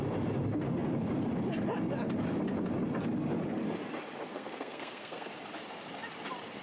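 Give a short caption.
Train running along the track.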